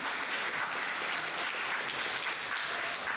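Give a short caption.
Audience applauding: steady, dense clapping that is kept up for the whole stretch.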